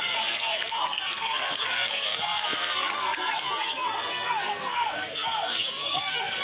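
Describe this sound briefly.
Spectators and players yelling and cheering over one another as runners advance in a softball game.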